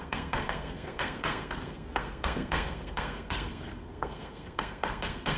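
Chalk writing on a blackboard: an irregular run of short taps and scrapes, several a second, as words are written out stroke by stroke.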